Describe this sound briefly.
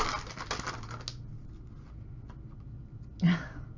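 Silver foil wrapper of a baseball-card pack torn open and crinkled, in two long crackly bursts.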